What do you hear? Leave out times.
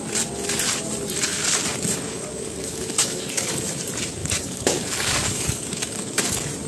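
Dry red dirt chunks being crushed and crumbled in gloved hands: a run of irregular gritty crunches and crackles, with crumbs trickling down onto loose dirt.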